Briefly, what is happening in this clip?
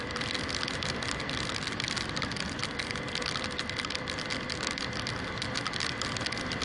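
Rain crackling on an action camera's housing during a motorcycle ride in a downpour: a dense, steady stream of tiny clicks.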